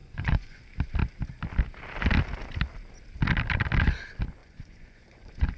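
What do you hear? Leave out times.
Downhill mountain bike clattering over a rough dirt trail: irregular knocks and rattles from the bike over bumps and stones, with two longer stretches of gritty crunching as the tyres run through loose dirt and gravel.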